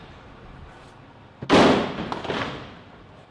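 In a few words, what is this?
rifle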